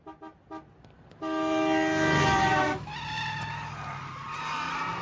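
Three short horn-like honks, then a long loud blast, followed by fainter horn tones over a low steady rumble.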